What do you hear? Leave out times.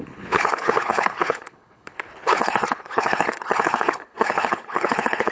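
Airsoft electric rifle firing on full auto.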